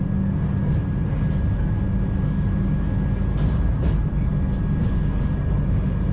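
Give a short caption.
Tejas Express passenger coach rolling into a station, heard from inside: a steady low rumble and hum with scattered light clicks from the wheels.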